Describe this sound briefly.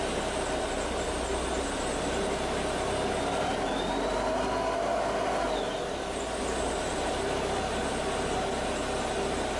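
Supercharged Porsche 968's four-cylinder engine cold-started.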